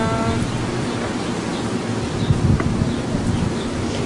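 A young child's short voice, rising in pitch and then held, right at the start. After that comes steady outdoor background noise with irregular rustling, as of feet moving through grass.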